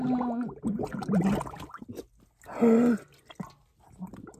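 A person retching and spitting liquid into a metal bowl, several times in a row: short strained throat sounds, each with liquid splashing into the bowl.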